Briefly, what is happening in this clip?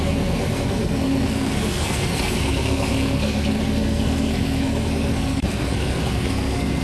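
Vehicle engine running steadily with road noise, heard from inside the moving vehicle.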